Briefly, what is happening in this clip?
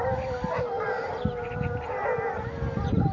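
Several Ariégeois hounds baying together, long overlapping howling bays at different pitches, as a pack gives voice.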